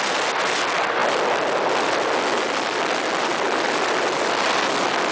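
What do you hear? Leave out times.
Scooter riding at speed, its engine running under a steady rush of wind on the microphone. Late on the wind eases a little and the engine's note comes through, rising and falling in pitch.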